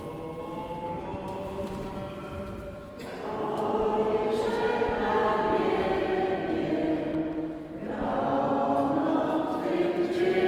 Recorded Sunday morning (on ZOOM H2N), during the art festival Sanatorium of Sound in Sokolowsko.